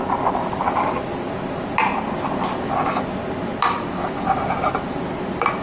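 Steamed milk being poured from a stainless steel pitcher into a ceramic cup during latte art: soft pouring and scraping sounds broken by four sharp clicks about two seconds apart.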